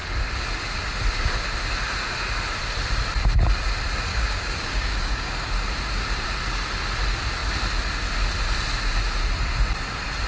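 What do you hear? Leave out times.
Steady rush of a FlowRider surf machine's sheet of water pouring up the ramp, with a few low thumps.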